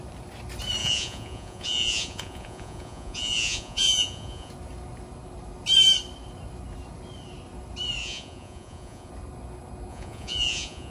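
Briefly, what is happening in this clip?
A bird calling over and over.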